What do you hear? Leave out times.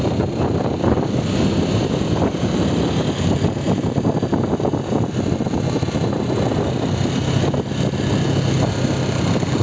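Honda CG Titan 125 KSE motorcycle's single-cylinder four-stroke engine running steadily while riding along a dirt road, heard through a handlebar-mounted phone's microphone.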